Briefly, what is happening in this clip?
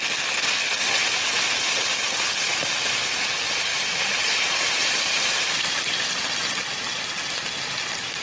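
A large metal pot of chicken curry sizzling and bubbling over an open fire.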